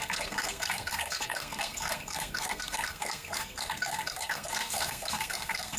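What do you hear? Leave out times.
Vintage Junghans Hippo Repetition wind-up alarm clock ticking: a fast, even run of faint ticks.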